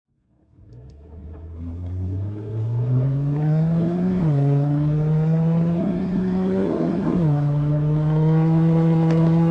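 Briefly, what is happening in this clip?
Volvo S40 T5's turbocharged five-cylinder, with a catless downpipe, Magnaflow resonator and muffler delete, driving past under power.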